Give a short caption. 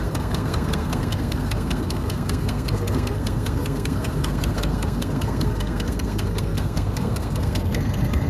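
Tractor diesel engine running steadily with a fast, even knock, powering a groundnut thresher.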